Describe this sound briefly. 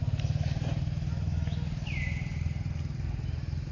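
Low, steady rumble of a small engine running.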